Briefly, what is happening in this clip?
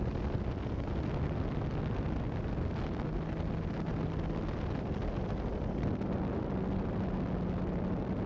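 A motor running steadily under heavy wind rush on the microphone.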